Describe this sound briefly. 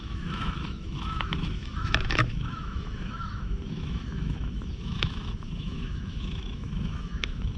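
Tabby stray cat purring low and steadily as it is stroked, with a few sharp knocks.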